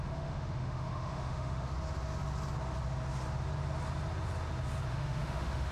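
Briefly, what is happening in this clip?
Freight train going by: diesel locomotives running with a steady low rumble and a constant whine, over the clatter of freight cars rolling on the rails.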